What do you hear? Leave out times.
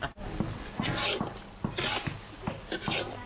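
A long metal spatula scraping and knocking in a large iron wok as chunks of buffalo meat fry over a wood fire.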